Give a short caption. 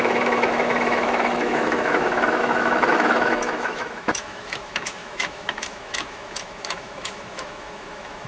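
Drill press running with a steady hum as a centre drill cuts into an aluminium block.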